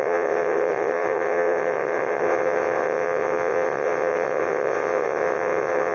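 Boeing 787-9's twin Rolls-Royce Trent 1000 turbofans at takeoff power as the jet climbs away just after lift-off: a steady jet rumble that slowly fades. It is heard through a live webcast's audio.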